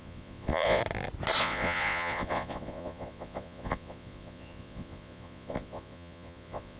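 A canoe paddle splashes through the water about half a second in, with a brief rush of water, then scattered small drips and light knocks against the canoe.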